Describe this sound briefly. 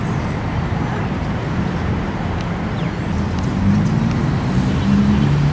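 Road traffic.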